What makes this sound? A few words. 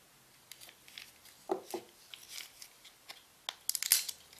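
plastic seal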